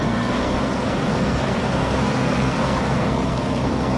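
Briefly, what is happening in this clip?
Farm tractor's diesel engine running loud and steady at raised revs under load while towing a vehicle stuck in mud.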